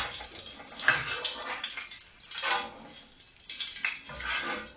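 Hot oil sizzling in an aluminium balti pan as fried onion and pepper strips are lifted out with a metal ladle, with about four scrapes and clinks of the ladle against the pan.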